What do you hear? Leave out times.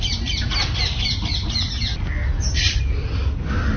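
Small birds chirping.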